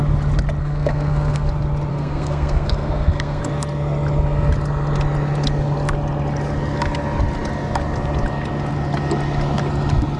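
A boat motor running at a steady low hum, with wind and water noise and scattered small clicks.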